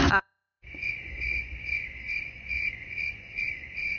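Cricket chirping in an even, steady pulse of about three chirps a second, starting about a second in.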